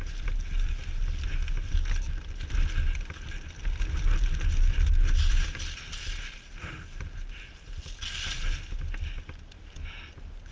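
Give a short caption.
Downhill mountain bike riding a rough trail, heard from a helmet camera: wind buffeting the microphone, tyre noise and the knocks and rattles of the bike over bumps.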